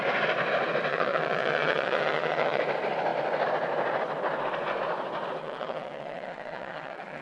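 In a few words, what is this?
steam locomotive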